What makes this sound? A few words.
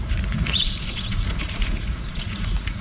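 bird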